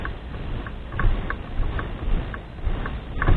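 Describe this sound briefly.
Muffled low rumble with irregular sharp ticks and clicks: a bike-mounted action camera rattling in its mount as the dirt bike rides over rough grass.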